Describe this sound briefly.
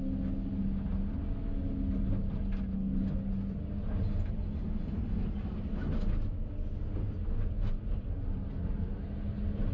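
Hidromek 220 excavator's diesel engine and hydraulics running steadily, heard from inside the cab, the hum swelling and easing as the arm and bucket are worked.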